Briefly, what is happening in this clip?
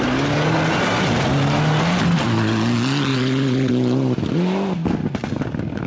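Rally car engines driven hard on a gravel stage, pitch climbing and dropping as the cars shift gear and lift off.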